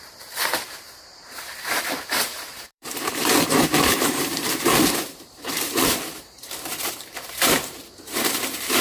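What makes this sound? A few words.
rustling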